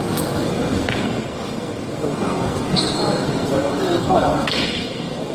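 A walking stick swung and struck during a tai chi cane form, giving a few sharp cracks and swishes, the loudest near the end, over the murmur of voices in a large hall.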